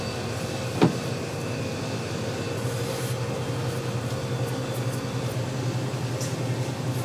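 Steady low hum of kitchen machinery such as a ventilation hood or appliance, with one sharp click about half a second in and a few faint ticks.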